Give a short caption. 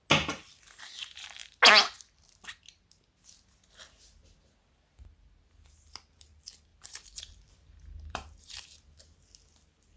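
Thin plastic bags crinkling and rustling in the hands as they are squeezed and emptied, in scattered short crackles.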